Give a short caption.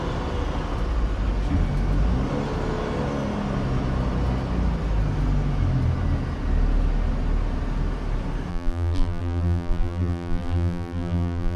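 Mercedes-Benz OM936 straight-six diesel of an Alexander Dennis Enviro 500 double-decker bus, with a Voith automatic gearbox.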